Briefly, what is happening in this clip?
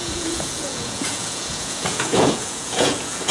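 Steady hiss of steam escaping from a stationary Robert Stephenson and Hawthorns 0-6-0T tank locomotive.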